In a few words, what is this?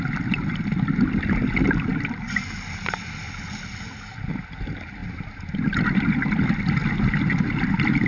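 scuba bubbles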